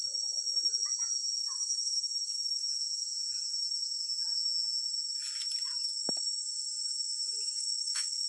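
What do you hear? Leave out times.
Tropical forest insects keeping up a steady, high-pitched chorus, with scattered short chirps over it.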